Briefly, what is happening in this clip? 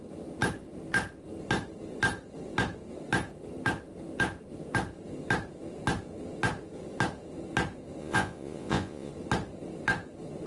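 Hand hammer striking a red-hot 3/16-inch round bar on the anvil face.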